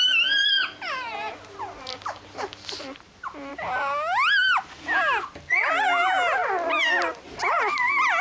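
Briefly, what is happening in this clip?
A litter of young Doberman puppies whining and squealing, many short cries rising and falling in pitch and overlapping one another.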